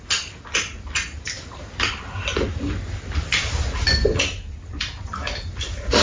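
Spicy chicken soup slurped from spoons, amid a run of short, sharp clicks and smacks of eating, about two a second at first and sparser later.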